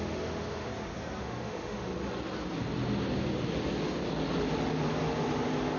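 Racing car engine running, its note dipping slightly and then rising and holding, a little louder, from about two and a half seconds in.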